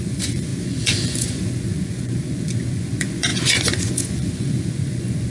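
Light clicks and taps of tarot cards being handled, set down and picked up: one click about a second in and a short cluster a little past halfway, over a steady low room hum.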